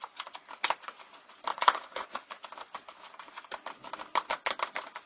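Stone pestle knocking and clacking against a plastic bowl as it pounds and mixes shredded green mango and pineapple. The knocks come in a rapid, irregular run, several a second, with the loudest about one and a half seconds in.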